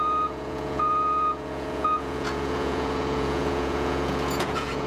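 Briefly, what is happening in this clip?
A John Deere 333G compact track loader's diesel engine running steadily.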